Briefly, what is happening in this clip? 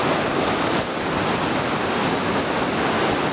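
Air rushing over the microphone of a Bixler foam RC plane's onboard camera in flight.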